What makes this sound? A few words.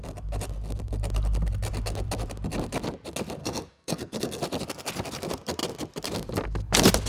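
pen scribbling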